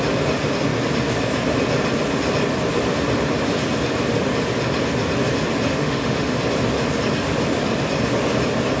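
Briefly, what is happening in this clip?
Dental (disposable surgical) mask production machine running, a steady, dense mechanical clatter with an underlying hum.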